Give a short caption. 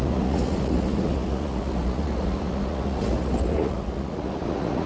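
MTR Light Rail car rolling round a curve and passing close by.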